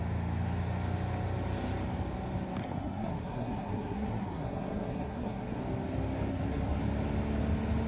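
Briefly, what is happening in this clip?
1929 Ford Model A roadster truck's engine pulling away and driving.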